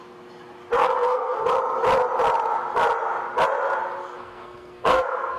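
Dogs barking: a string of sharp, loud barks about twice a second, starting about half a second in, easing off for a moment before two more barks near the end.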